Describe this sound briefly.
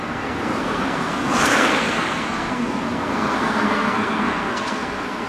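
Street traffic at a city tram stop: a steady hum of passing road vehicles.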